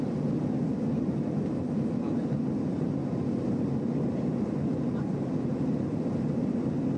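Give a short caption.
Steady engine and airflow noise of an Airbus A320 in flight, heard inside the passenger cabin: an even, low rushing drone that holds level throughout.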